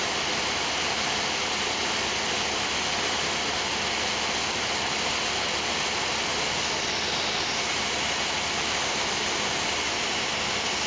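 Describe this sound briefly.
Steady drone of an aircraft cabin in flight: engine and airflow noise, with a faint hum under it. The fireworks below are too far off to be heard.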